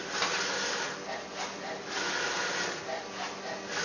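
Filotec automatic-load CNC scoring machine for circuit boards running, its loader arm and positioning drives whirring and hissing in uneven surges as a panel is handled.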